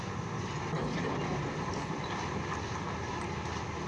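Volvo 480 tracked excavator's diesel engine running steadily while the machine works, with a single sharp knock about a second in.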